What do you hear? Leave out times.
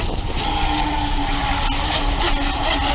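Radio-controlled model jet ski running on the water: a thin motor whine that rises and falls in pitch as the throttle changes, over a steady hiss with crackles.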